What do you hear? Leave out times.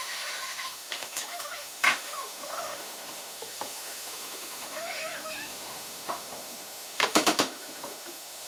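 Hammer striking a wooden block against a wooden cabinet frame in quick bursts of several knocks, driving the partitions and joints tight.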